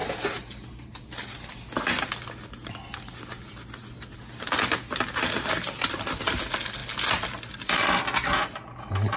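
Plastic zip-lock bag crinkling and rustling as it is picked up and opened, with small parts inside clicking against each other. There is a sharp click about two seconds in, and louder bursts of rustling around five and eight seconds.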